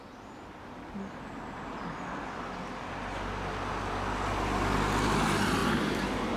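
A car driving past on the road, its tyre and engine noise building to its loudest about five seconds in, then starting to fade.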